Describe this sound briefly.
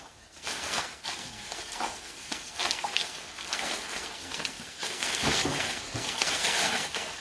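Kitchen tap running into the sink while baby bottles are washed, with clatter and the crinkle of plastic snack bags.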